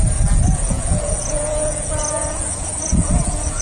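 Insects chirping outdoors: repeated short high chirps over a steady high buzz. Low rumbling noise comes near the start and again about three seconds in.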